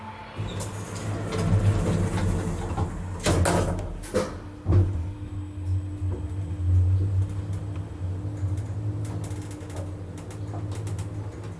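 1961 Schindler elevator in operation: mechanical clunks and clicks about three and a half to five seconds in, then the machinery settles into a steady running hum.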